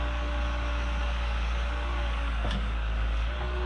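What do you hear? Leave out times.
Backhoe engine running steadily, its note shifting and dropping briefly a few times as it works.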